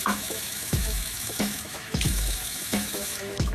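Tap water running into a ceramic bathroom washbasin, a steady splashing that stops about three seconds in.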